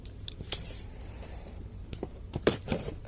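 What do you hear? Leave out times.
Handling noise: a few sharp knocks and rustles as cardboard boxes and household items are picked up and set down.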